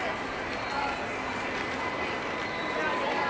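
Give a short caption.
Busy city street ambience: indistinct chatter of passers-by over steady street and traffic noise.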